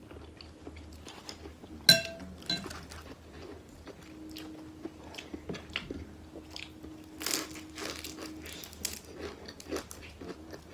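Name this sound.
chewing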